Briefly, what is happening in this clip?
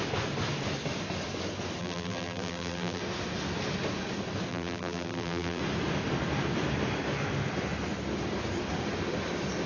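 Freight train cars, covered hoppers and tank cars, rolling past: a steady rumble of steel wheels on the rails, with repeated clacks as the wheels cross rail joints.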